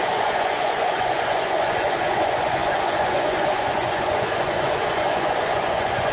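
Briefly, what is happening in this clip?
Steady running noise of a horizontal band sawmill.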